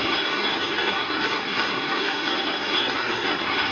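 Metal lathe running under power with a steady whine made up of several held tones, while the tool takes a facing cut across the end of a spinning PVC workpiece.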